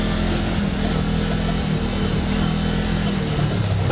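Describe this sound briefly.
ATV engine running while the machine is driven off-road, its pitch stepping up and down as the revs change.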